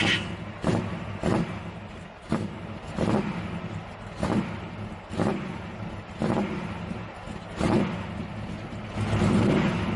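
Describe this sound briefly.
Cold start of a 1966 Chevelle's 327 small-block V8 through Magnaflow dual exhaust.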